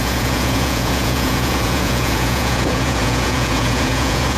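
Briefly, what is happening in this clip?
Large sawmill band saw running steadily as a teak log on its carriage is fed through the blade.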